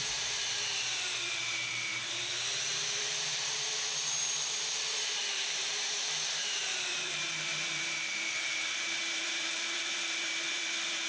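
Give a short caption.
Magnetic drill press motor running an annular cutter through steel plate. Its whine sinks in pitch as the cutter is fed in under load and climbs back each time the feed eases, several times over.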